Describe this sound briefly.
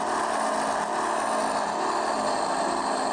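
Simulated diesel truck engine sound from a Benedini TBS Mini RC sound module, played through a small portable speaker box.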